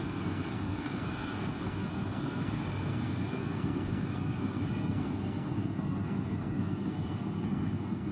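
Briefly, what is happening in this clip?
Compact rice combine harvester running steadily while it harvests, a continuous engine and machinery drone.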